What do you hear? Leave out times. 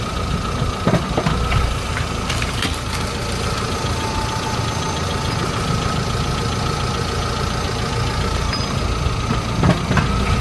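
A car tyre rolling slowly over a lidded paper cup and a plastic toy crocodile, crushing them.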